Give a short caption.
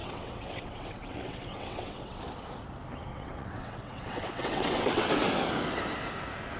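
Electric RC short-course trucks racing flat out on asphalt: motors and drivetrains whining over tyre noise.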